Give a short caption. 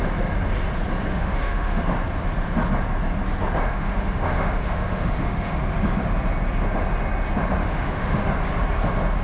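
Interior running noise of a moving 81-760/761 Oka metro car: a steady loud rumble of wheels on rails with some clattering over the track.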